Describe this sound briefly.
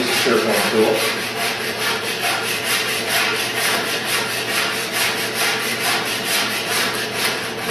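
Small block plane shaving a wooden paddle blank in quick, repeated strokes, the blade cutting curled shavings off the loom's edge.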